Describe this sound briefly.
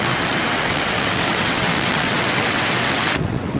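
Dam spillway discharging, a steady loud rush of water and spray, with wind buffeting the microphone.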